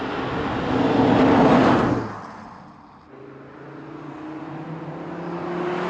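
Audi RS3's 2.5-litre turbocharged five-cylinder engine and exhaust as the car drives toward the camera, growing louder to a peak about two seconds in and then dropping away quickly. A second approach follows, its engine note rising slowly and growing louder as the car nears.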